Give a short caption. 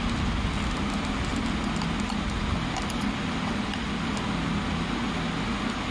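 Steady mechanical hum and noise, with a few faint light clicks from a screwdriver turning the cover screws of a moulded case circuit breaker.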